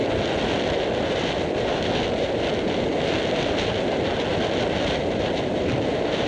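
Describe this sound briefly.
Steady wind noise buffeting the microphone, mixed with the running noise of an off-road vehicle driving along a dirt track.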